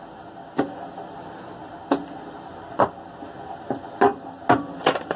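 Tarot deck being shuffled by hand: a series of sharp, irregular card slaps and taps, coming closer together in the second half.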